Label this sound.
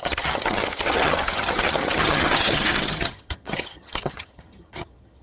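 LEGO bricks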